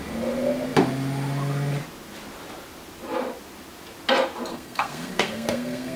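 Benchtop bottle-filling machine's pump motor spinning up with a rising whine, then running steadily for about a second and a half before cutting off sharply as it dispenses a fill of silicone oil, twice. Sharp clinks of small glass bottles being set on the steel table come between the fills.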